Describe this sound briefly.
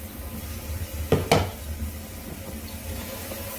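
Toilet tank filling through a newly installed fill valve: water starts suddenly and rushes steadily, with a faint hiss from the valve.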